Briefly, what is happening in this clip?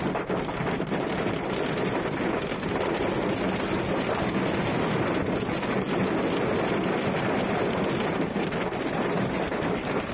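Heavy rain mixed with hail pelting a car's roof and windscreen, heard from inside the cabin as a dense, unbroken drumming.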